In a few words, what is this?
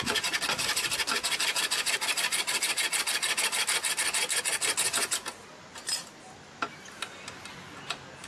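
hacksaw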